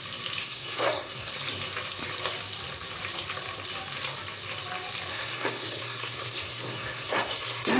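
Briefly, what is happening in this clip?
Sliced onions, green chillies and green peas sizzling steadily in hot oil and ghee in an aluminium pot.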